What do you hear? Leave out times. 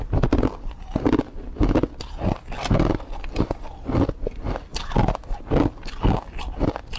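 Ice cubes being bitten and chewed up close.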